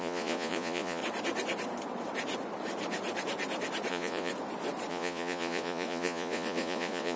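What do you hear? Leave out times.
Small wood-saw blade of a Leatherman Wave multi-tool cutting through a tree branch. It goes in quick, even back-and-forth rasping strokes, in several runs broken by short pauses.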